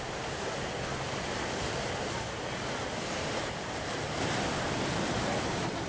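Wind buffeting the microphone over the steady rush of water along a moving boat's hull.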